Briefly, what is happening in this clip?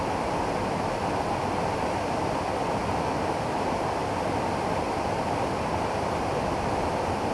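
Waterfall pouring steadily into a pool, a constant loud rush of water.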